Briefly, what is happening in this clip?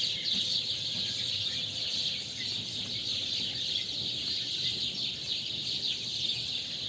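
Dense dawn chorus of many small birds chirping without a break.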